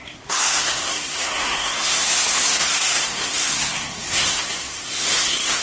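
Crinkling and rustling plastic as a takeout food container and a plastic bag are handled, starting suddenly about half a second in and going on unevenly.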